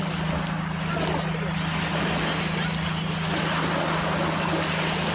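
Small sea waves washing onto a sandy beach, a surging hiss that swells and eases over a few seconds, with a steady low hum underneath.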